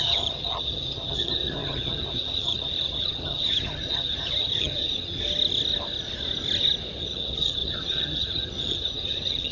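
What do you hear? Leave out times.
Night insect chorus: a continuous high-pitched trill, with faint scattered calls beneath it.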